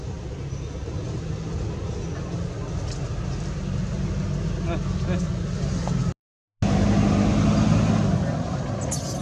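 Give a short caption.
Steady low hum of a motor vehicle engine running, with faint voices.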